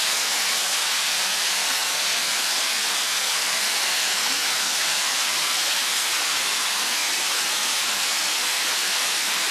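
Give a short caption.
Steady rushing of a mountain stream, an even hiss that holds one level throughout.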